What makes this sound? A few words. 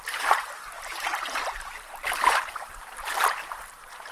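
water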